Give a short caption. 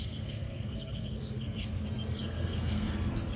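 Small birds chirping, many short high chirps repeated quickly throughout, over a steady low rumble.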